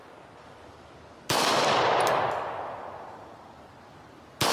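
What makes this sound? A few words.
pistol gunshot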